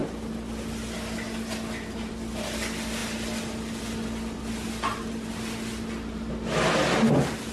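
A steady low hum with a few light handling knocks, then a brief scuffing rustle about seven seconds in that ends in a sharper knock, as a glass paint jar and a wooden board are handled on a table.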